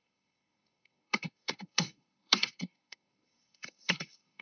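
Keys being typed on a computer keyboard: after a silent first second or so, about a dozen key clicks come in short, irregular runs.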